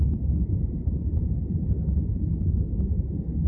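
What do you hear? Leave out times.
Steady low rumble of an Airbus A320-family airliner's jet engines and rushing air, heard inside the passenger cabin during the climb after takeoff.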